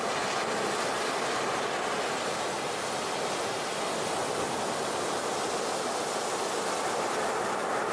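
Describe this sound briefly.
Ocean waves breaking and washing up a beach.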